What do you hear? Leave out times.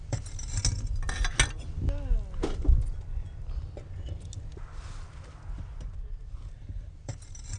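Ceramic pieces and firebricks clinking and knocking lightly as raku pieces are handled inside a brick kiln, a few scattered clinks over a steady low rumble.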